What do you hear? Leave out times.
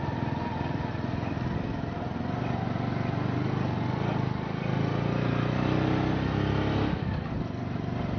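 Motorcycle engine running while riding over a rough dirt track.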